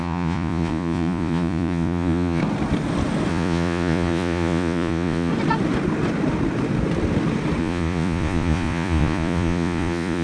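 Miniature park railway train running along its track, a steady rumble heard from one of its passenger cars.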